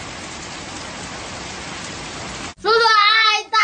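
Steady rain, an even hiss with no distinct drops or rhythm. About three seconds in it cuts off abruptly and a child's high voice begins speaking.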